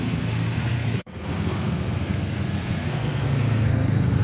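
Steady low rumble of road traffic, growing a little louder near the end, with the sound cutting out for an instant about a second in.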